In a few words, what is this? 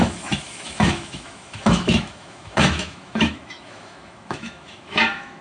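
tire iron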